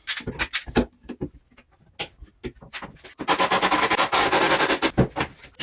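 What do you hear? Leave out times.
Scattered knocks and clicks of wooden vise parts and bar clamps being handled and set against the underside of a wooden workbench.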